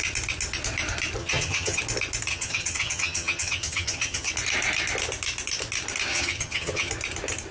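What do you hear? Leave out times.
A glass nail polish bottle shaken hard by hand, its mixing ball clicking rapidly inside.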